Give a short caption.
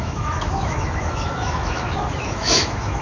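Outdoor ambience of a steady low rumble with faint, scattered bird chirps.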